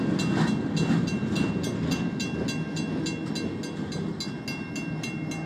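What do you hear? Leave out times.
Empty freight gondolas and rock hoppers rolling through a grade crossing, their wheels rumbling on the rails.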